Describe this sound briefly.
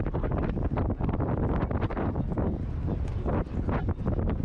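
Wind buffeting a helmet-mounted camera's microphone as a pony gallops, a loud rumbling rush with frequent short thuds from the pony's hoofbeats running through it.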